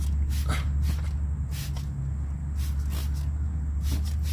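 Hand trigger spray bottle being squeezed again and again, a series of short spray hisses, often two in quick succession, as undercarriage dressing is misted onto a plastic wheel-well liner. A steady low hum runs underneath.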